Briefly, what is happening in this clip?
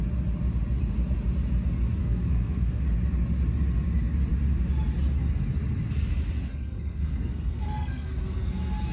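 Freight train rolling slowly past: a steady low rumble from the Union Pacific diesel locomotive and the steel wheels of the coal gondolas running over the rails.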